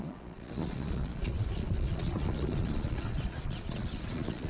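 Carbon match-fishing pole being slid back through the hands while it is unshipped: a rasping rub with quick, regular ticks, starting about half a second in and stopping shortly before the end, over a low handling rumble.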